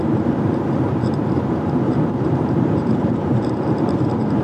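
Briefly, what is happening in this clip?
A car driving at steady speed.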